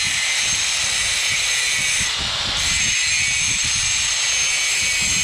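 Handheld angle grinder running with a steel bolt held against its abrasive disc, grinding the bolt's end to a point. The sound is a steady high-pitched whine over a grinding hiss.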